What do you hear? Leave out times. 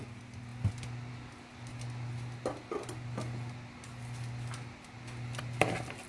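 Kitchen clatter of pans and utensils.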